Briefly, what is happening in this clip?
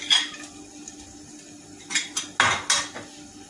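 Metal spoon clinking and scraping against a ceramic plate as chopped garlic is pushed off it into a frying pan.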